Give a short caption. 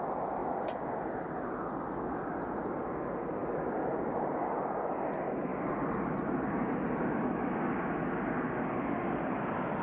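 Boeing 777-300 jet airliner on final approach with gear down, its engines a steady roar that grows louder and brighter as it comes overhead.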